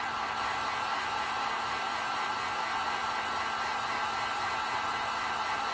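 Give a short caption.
Two-stage electric heat gun running steadily on its lower setting, blowing hot air to soften PVC pipe: an even rush of air with a faint steady whine.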